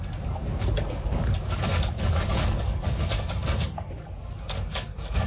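Wind buffeting the phone's microphone: a gusty low rumble with irregular crackles throughout.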